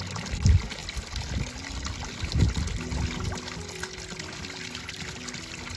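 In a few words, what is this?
pouring water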